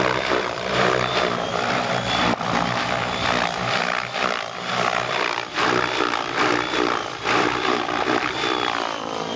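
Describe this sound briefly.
Electric Align T-Rex 700 DFC RC helicopter flying aerobatics: the main rotor blades chopping the air over a steady high whine from the electric drive.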